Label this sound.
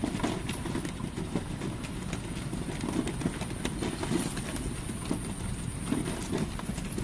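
footsteps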